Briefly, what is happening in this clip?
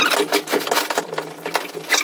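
Light rustling, scraping and clicking of clothing being handled while a jumpsuit's back zipper is worked.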